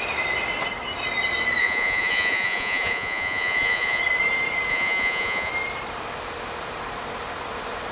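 Irish Rail 22000 Class diesel multiple unit squealing at the platform: a steady high-pitched squeal with overtones, wavering slightly in pitch, that stops about five and a half seconds in. A steady low hum from the train remains after it.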